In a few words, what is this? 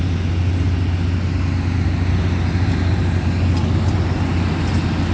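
motor grader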